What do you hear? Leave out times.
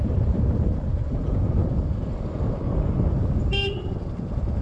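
Wind rushing over the microphone and tyre noise from a KTM Duke 200 coasting downhill with its engine switched off, so no engine is heard.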